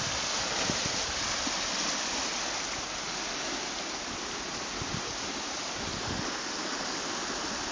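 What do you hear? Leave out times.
Fast-flowing river floodwater rushing past in a steady, even roar, with a few low bumps on the microphone.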